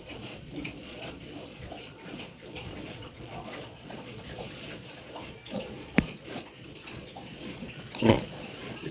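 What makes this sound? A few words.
pig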